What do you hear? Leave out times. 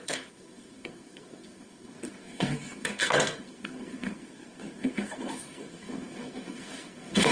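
Cardboard box being opened by hand: scattered rustles and scrapes of cardboard.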